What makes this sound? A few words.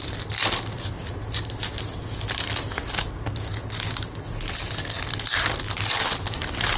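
card pack wrapper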